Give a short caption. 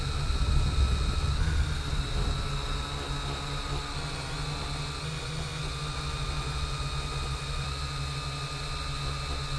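Drone motors and propellers whining steadily, recorded by the action camera mounted on the drone, over a heavy low rumble of wind and vibration on the microphone.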